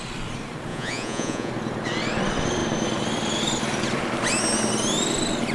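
Small RC car's electric motor whining in repeated bursts, each one sweeping up in pitch as the car accelerates.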